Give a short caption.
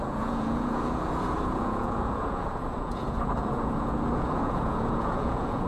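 A car's engine with tyre and road noise, heard from inside the moving car. The engine note rises several times as the car accelerates.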